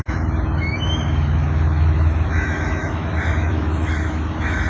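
A crow cawing four times in quick succession from about halfway through, as it harasses a perched eagle. A steady low rumble runs underneath.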